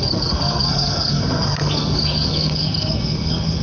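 Insects chirping in a fast, even pulse of about five chirps a second, pausing briefly about halfway through, with one sharp click just before the pause and a low steady hum underneath.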